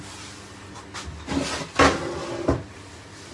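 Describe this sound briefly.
Kitchen handling noise from cookware and utensils on a worktop and hob.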